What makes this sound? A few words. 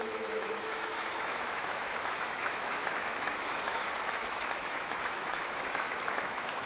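applause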